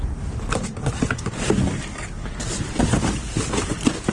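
Plastic trash bags and cardboard boxes rustling and crinkling in a run of short, irregular crackles as gloved hands shift them in a dumpster, over a steady low rumble.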